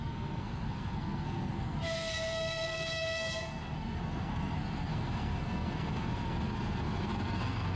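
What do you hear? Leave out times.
TU7A narrow-gauge diesel locomotive passing with its passenger train.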